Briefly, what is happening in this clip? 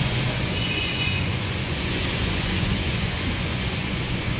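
Steady wind buffeting the phone's microphone: a low rumble under an even hiss.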